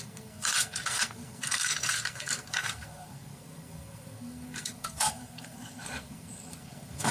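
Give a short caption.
Hand work with small metal tools and parts at the needle plate and bobbin area of a Singer portable sewing machine during cleaning: short scraping strokes and metallic clicks.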